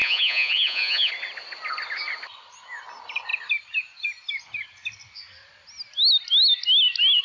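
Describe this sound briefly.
Woodlark singing: about half a dozen phrases, each a fast run of repeated liquid notes, some sliding down in pitch, with short pauses between phrases. A faint steady high tone runs underneath.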